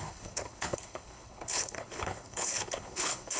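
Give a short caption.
A metal hand tool working at a transformer mounting nut. First come a few sharp metallic clicks.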